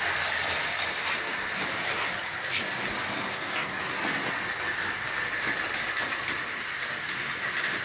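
Bachmann Thomas model locomotive running on the track, its small electric motor giving a steady faint whine, with light irregular clicks of the wheels over the rail joints, one sharper click about two and a half seconds in.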